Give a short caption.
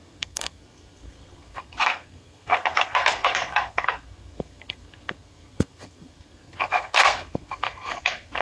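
Plastic treat puzzle clicking and clattering in short runs of quick clicks as a cat noses and paws at its sliding leaf and ladybird pieces.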